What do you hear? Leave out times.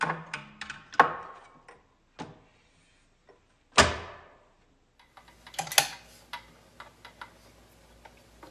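Handling sounds at a Singer sewing machine as its plastic accessory tray is lifted off.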